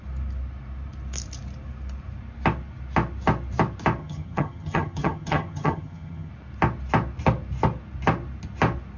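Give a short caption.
Kitchen knife chopping garlic on a plastic cutting board.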